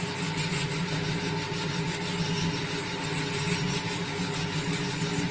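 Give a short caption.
Soap dough mixer running.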